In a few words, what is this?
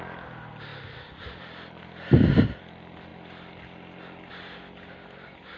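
motorcycle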